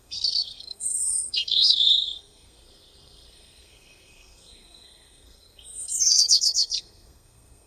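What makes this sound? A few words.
bird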